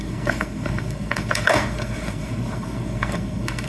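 Small plastic clicks and clacks as Shopkins toy figures are handled and set into a plastic display case, with the loudest clack a little before the middle.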